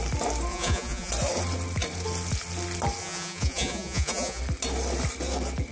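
A metal spatula stirring and scraping egg, shallots and tomato in a metal wok as they fry in sizzling oil, with the spatula striking the pan about twice a second.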